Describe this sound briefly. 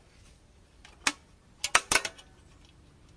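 Sharp metallic clicks and clinks of metal being handled: a few single clicks.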